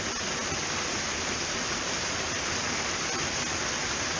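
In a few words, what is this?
stream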